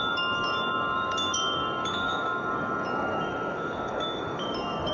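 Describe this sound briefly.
Tubular wind chime ringing softly in a breeze.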